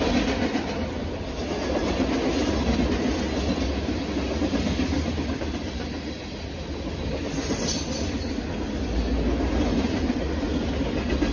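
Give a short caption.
Freight cars (covered hoppers, a centerbeam flatcar and boxcars) rolling past on steel rails, the wheels clicking over rail joints under a steady rumble that swells and eases as each car goes by.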